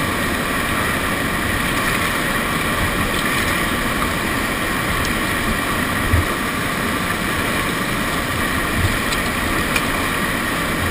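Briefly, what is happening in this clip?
Steady rushing of a whitewater rapid.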